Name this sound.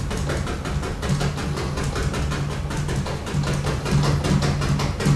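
paintbrush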